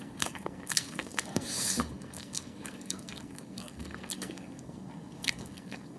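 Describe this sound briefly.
Eating hard-boiled eggs coated in spicy masala: scattered soft bites, chewing and wet mouth sounds, with small clicks from fingers and eggs in glass bowls of sauce, over a faint steady low hum.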